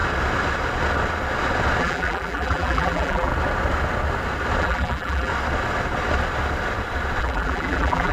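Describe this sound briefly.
1999 BMW F650's single-cylinder engine running steadily while the motorcycle is ridden along a dirt road, with wind rumbling on the microphone.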